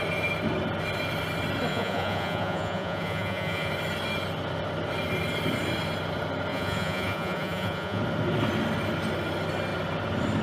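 A machine tool's cutter machining the welded-up boss of a motorcycle wheel hub as part of a weld repair. The metal cutting runs steadily, with a faint high whine that comes and goes.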